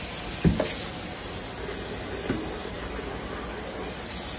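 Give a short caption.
Tap water running with a steady hiss, as a blender jar is filled.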